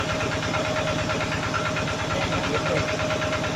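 Steady, fast-pulsing running of a small engine, with a faint steady tone above it.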